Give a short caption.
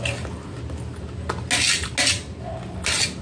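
Fork and knife clinking and scraping on a metal plate while cutting breaded chicken, many short sharp clicks scattered throughout.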